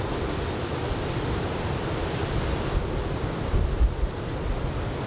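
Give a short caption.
Steady rush of chest-high typhoon swell breaking on the beach.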